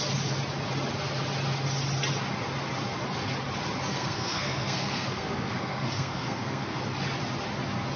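Carton production line machinery running steadily with a low hum, with short hisses every second or two.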